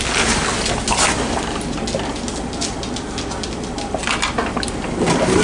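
Sipping a drink through a plastic straw from a plastic tumbler, with scattered small clicks and soft rustles.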